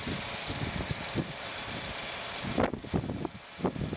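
Wind buffeting the microphone: a steady rushing hiss with irregular low rumbling gusts, the strongest a little under three seconds in.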